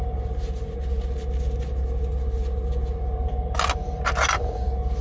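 Metal clipper blade parts being handled: two sharp clicks a little over half a second apart, about three and a half seconds in, over a steady low hum.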